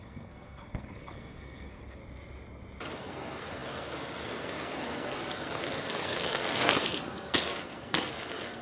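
BMX bike tyres rolling over brick paving, swelling louder as the bike approaches and passes close by, followed by two sharp knocks just over half a second apart near the end.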